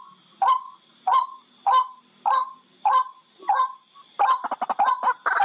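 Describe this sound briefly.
Barred rail (tikling) calling.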